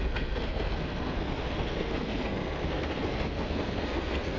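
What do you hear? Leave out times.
Freight cars of a long mixed freight train rolling past close by: a steady rumble of steel wheels on the rails, with clattering and clacking as the wheels pass over the rail joints.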